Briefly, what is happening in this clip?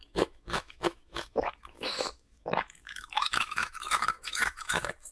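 Ice being bitten and chewed close to the microphones: a fast, continuous run of crisp crunches and cracks.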